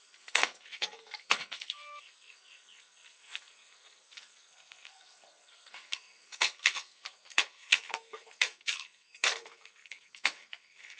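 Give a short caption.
Digging planting holes by hand in soil: a metal digging tool strikes the ground again and again at an irregular pace. There are a few softer, noisier stretches between the strikes.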